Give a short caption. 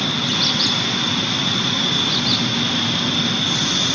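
A steady, high-pitched insect trill runs on unbroken over a low outdoor hiss, with a few short high chirps scattered through it.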